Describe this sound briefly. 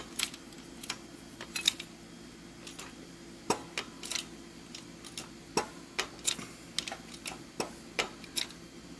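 Hydraulic bottle jack on a shop press being pumped by its long handle: a string of uneven metallic clicks and ticks as a new wheel bearing is pressed into an ATV front hub, over a steady low hum.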